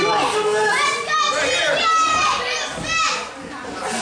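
Several high-pitched voices, children's, shouting and yelling from the crowd, overlapping one another and easing off near the end.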